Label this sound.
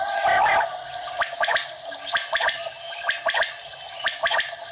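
quail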